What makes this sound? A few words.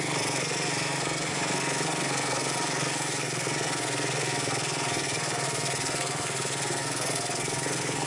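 motorcycle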